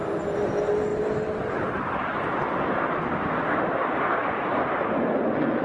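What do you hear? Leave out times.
Jet noise from a formation of Boeing F/A-18 Hornets flying past: a loud, steady rushing noise.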